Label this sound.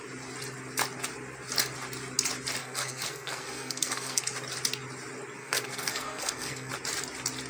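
hand washing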